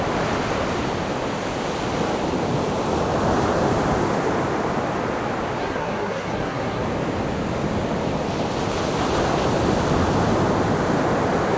At the beach, Sound of the waves
Zoom H6 +RodeNT4
15 October, ~12:00